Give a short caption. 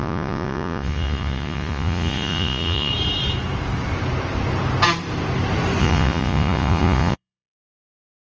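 Busy street traffic with a heavy engine rumble.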